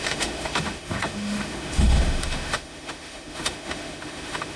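A Phillips screwdriver backs a screw out of plastic dashboard trim: a run of small clicks and ticks, with a dull low knock about two seconds in.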